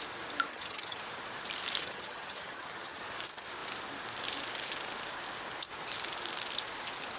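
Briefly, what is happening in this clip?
Small songbirds chirping with many short, high calls, including a couple of quick runs of rapid notes, over a steady faint hiss. Light splashing from birds bathing in a birdbath mixes in.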